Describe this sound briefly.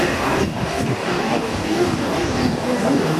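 Engine of a river boat running steadily under way, with indistinct voices talking over it.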